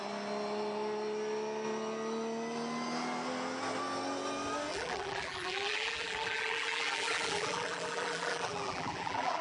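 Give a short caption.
Nissan RB26 straight-six in a 1000 hp BMW M3 drift car, heard from inside the cabin.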